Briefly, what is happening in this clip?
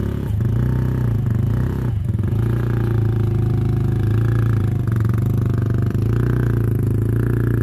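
ATV (four-wheeler) engine running as it is ridden, its pitch rising and falling with the throttle.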